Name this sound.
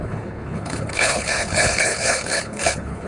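fishing reel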